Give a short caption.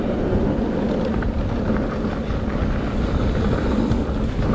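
Mountain bike rolling fast down a loose gravel trail: steady tyre noise on stone and the bike rattling, with wind rumbling on the microphone.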